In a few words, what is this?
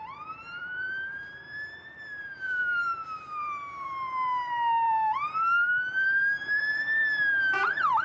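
siren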